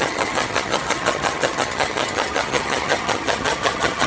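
A stiff 1-inch paintbrush tapped repeatedly against a stretched canvas, dabbing on oil paint: a quick, steady run of soft taps at about six a second.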